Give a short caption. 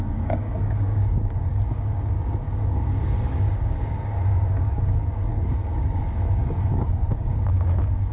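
Steady low rumble of wind buffeting a bicycle-mounted camera's microphone on a fast road descent, over tyre noise on asphalt, with a few short clicks and clatters from bumps in the road.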